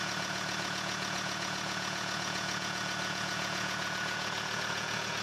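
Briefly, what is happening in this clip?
Ford Ranger's 3.2-litre five-cylinder turbo-diesel idling steadily with a regular pulse, heard close up in the open engine bay.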